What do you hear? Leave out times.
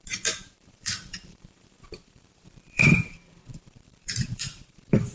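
A thin metal spoon scraping and clicking through granular soil inside a drinking glass, in scattered short strokes.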